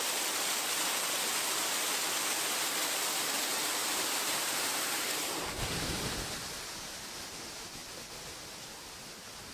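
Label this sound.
dam spillway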